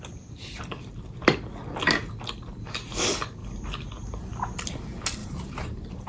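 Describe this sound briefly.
Close-miked eating: a person biting and chewing food. Many small sharp clicks and snaps come through, with occasional crunches.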